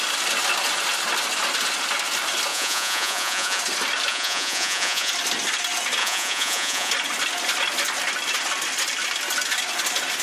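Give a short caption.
Heizohack 6300 wood chipper chipping brush and branches fed in by its crane grapple: a continuous loud clattering rush of wood being shredded.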